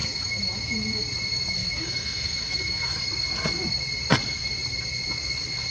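Steady high-pitched insect drone, with a single sharp click a little over three and a half seconds in.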